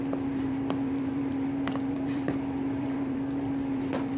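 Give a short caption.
Thick fish ball batter of tuna, flour, carrot and green onion being stirred and folded with a silicone spatula in a plastic bowl: wet squishing, with a few sharp clicks of the spatula against the bowl. A steady low hum runs underneath.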